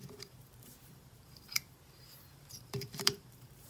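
A handful of faint clicks and taps from hands handling tying thread and a bobbin at a lure-tying vise, two of them close together near the end, over a low steady hum.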